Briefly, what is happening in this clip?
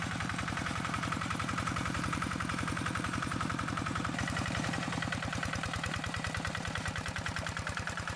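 Quick Impala two-wheel walk-behind tractor's single-cylinder diesel engine running steadily with a fast, even beat while the tractor works under load.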